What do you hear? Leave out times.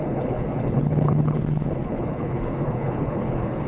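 Audi sports car's engine running hard under full throttle as the car accelerates, heard from inside the cabin with road and tyre noise.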